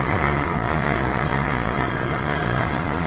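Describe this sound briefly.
The steady rumble and hum of a KONE MonoSpace elevator car travelling upward, heard from inside the car.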